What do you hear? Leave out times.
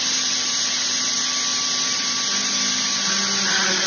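Electric drill boring holes into wood.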